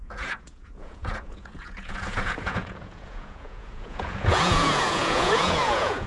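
Spruce branches brushing and rustling against a helmet while someone pushes through them. About four and a half seconds in, a louder rough scraping with squeaky sliding tones lasts nearly two seconds.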